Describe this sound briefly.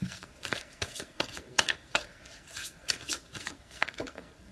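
Tarot deck being shuffled by hand.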